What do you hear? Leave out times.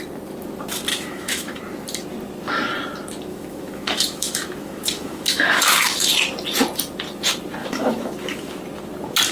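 A person eating close to the microphone: bites and chewing with short clicks of chopsticks and dishes.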